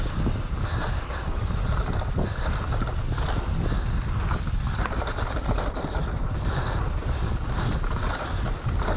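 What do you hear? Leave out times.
Wind buffeting the microphone of a bike-mounted or helmet camera as a mountain bike descends a dirt singletrack at speed, with steady tyre noise on the dirt and scattered knocks and rattles from the bike over bumps and roots.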